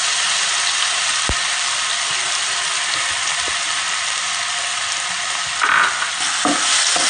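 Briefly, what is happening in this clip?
Ginger, garlic and green chilli paste sizzling in hot coconut oil with curry leaves in a non-stick frying pan, with a steady hiss throughout. It is stirred with a spatula that knocks against the pan a few times.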